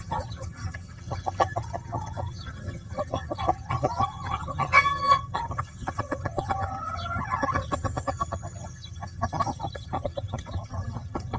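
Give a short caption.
A flock of hens clucking continuously while feeding, with about five louder, higher calls spread through, over a steady low hum.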